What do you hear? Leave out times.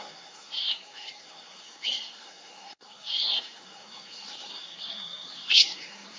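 Small songbirds chirping and tweeting in many short, separate calls, with a faint steady hum underneath.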